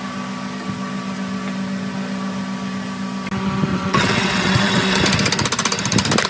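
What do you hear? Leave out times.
A wood lathe's electric motor humming steadily.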